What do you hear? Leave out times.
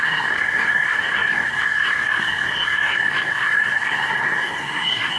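Chorus of frogs calling at night: a long steady trill that stops and starts again, over rows of rapid repeated higher-pitched calls.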